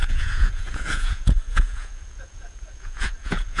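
Scattered knocks and thumps, about seven in four seconds, over a low rumble of handling noise. These are footsteps and bumps on a wooden ladder and rock, picked up close by a head-mounted camera.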